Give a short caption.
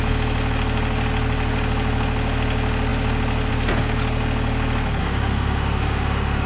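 Compact tractor's diesel engine running steadily as its front-end loader handles a heavy log; the engine note dips briefly several times as the loader works.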